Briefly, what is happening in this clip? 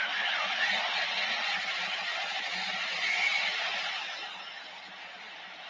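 CB radio speaker putting out a burst of loud static from a weak, fading long-distance AM signal on channel 17, with a faint voice buried in the hiss.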